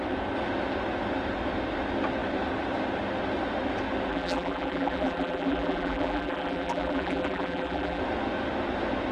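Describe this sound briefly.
A machine runs with a steady drone and a faint hum during refrigerator service work with gauges connected.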